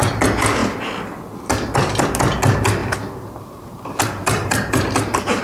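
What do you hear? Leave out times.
Wood-carving gouge being struck in quick runs of sharp taps as it chips crescent-shaped cuts into a wooden moulding.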